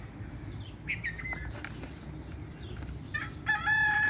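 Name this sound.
rooster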